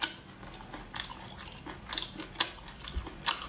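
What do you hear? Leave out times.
Close-up chewing of chewy cat's eye snail meat.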